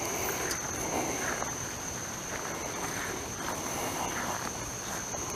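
Night insects, such as crickets, keep up a faint, steady high-pitched drone, with soft scattered rustles of footsteps through grass and leaf litter.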